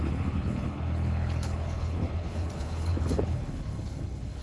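A fishing boat's engine running with a steady low hum, strongest for the first three seconds or so and easing off near the end, with a couple of brief knocks partway through.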